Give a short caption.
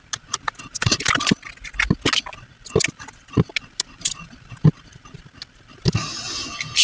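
Hands handling cut paper and card on a wooden tabletop: scattered light taps and clicks as pieces are picked up, placed and pressed down onto card bases.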